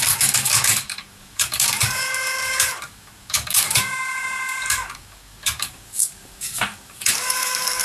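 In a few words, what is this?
cassette deck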